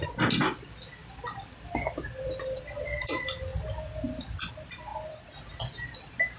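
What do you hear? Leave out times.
Eating sounds: irregular wet clicks and smacks of mouths chewing squid and rice, eaten by hand.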